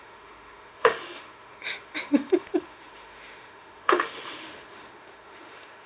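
Hard objects clattering: a sharp knock about a second in, a quick run of clinks and knocks a second later, and another sharp knock about four seconds in.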